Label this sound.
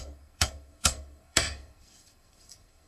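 hammer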